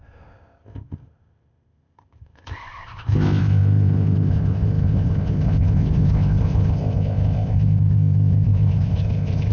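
Truck engine with newly fitted exhaust headers cranking briefly about three seconds in, then catching and settling into a loud, steady idle. This is its first start after the header install.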